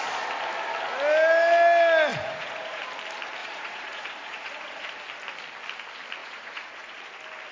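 Congregation applauding, the clapping dying away gradually over several seconds, with one long drawn-out voice call about one and a half seconds in.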